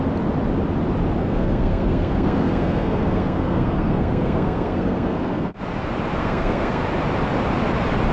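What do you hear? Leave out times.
Ocean surf washing onto a beach with wind gusting against the microphone.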